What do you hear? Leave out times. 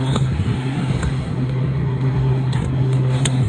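Small clicks, rattles and scrapes of hands working wiring and plastic cable ties under a car's dashboard.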